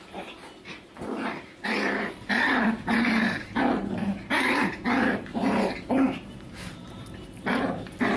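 Small dogs, a Yorkshire terrier and a puppy, growling in a string of short bursts as they play-fight. The growls start about a second in. They are play growls, not a real fight.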